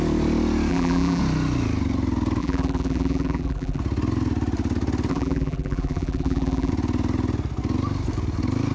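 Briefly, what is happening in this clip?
Yamaha YFZ450 sport quad's single-cylinder four-stroke engine running hard while riding, its pitch rising and falling through throttle changes and gear shifts.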